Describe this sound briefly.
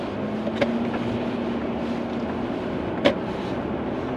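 Steady road noise inside a moving car, engine and tyres on a wet road, with a faint steady hum.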